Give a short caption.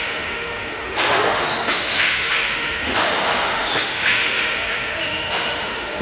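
Remonte rally.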